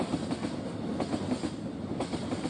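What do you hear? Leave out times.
A JR Freight DF200 diesel locomotive approaching.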